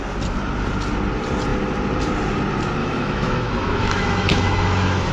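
A vehicle engine running steadily, with one sharp click about four seconds in.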